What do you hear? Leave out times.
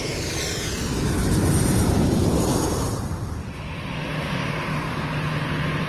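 Jet airliner engines passing low overhead.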